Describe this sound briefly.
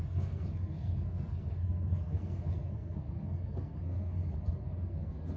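Siemens Avanto tram-train in motion, heard from inside the passenger cabin: a steady low running rumble, with a faint steady high tone above it.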